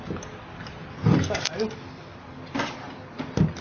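Wooden picture frames with plastic backing boards knocking and clattering against a wooden table as the joined set is handled and turned over: a cluster of sharp knocks about a second in, then a few more near the end.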